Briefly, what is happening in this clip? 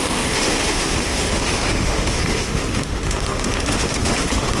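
Wind rumbling on the microphone of a handlebar-mounted camera, with bicycle tyres rolling over a dirt and gravel road as a loaded touring bike is ridden along. The noise is steady, with no single loud event.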